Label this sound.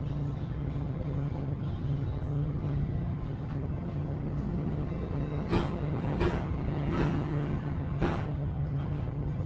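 vehicle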